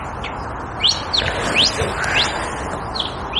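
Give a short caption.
Small birds chirping and calling over a steady background noise.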